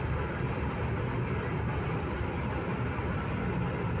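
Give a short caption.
Steady road and engine noise heard inside a moving car's cabin.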